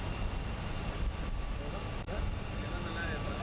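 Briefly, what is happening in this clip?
Running power-plant machinery in a thermoelectric plant's yard.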